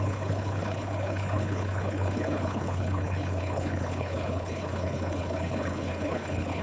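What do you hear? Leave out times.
Truck-mounted borewell drilling rig running steadily under load: its engine and high-pressure air compressor drive the drilling hammer while compressed air blows muddy water and rock cuttings out of the bore, showing water coming in from the formation. A loud, even machine noise with a deep hum that does not change.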